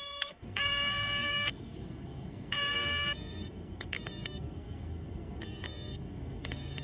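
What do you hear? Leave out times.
Homemade spark igniter, an ignition coil switched by a self-interrupting relay and capacitor, buzzing in several on-off bursts.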